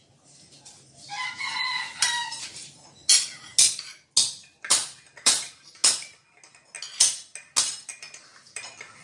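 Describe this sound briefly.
Spoons and forks clinking and scraping against ceramic plates as people eat, many short sharp clicks at irregular intervals.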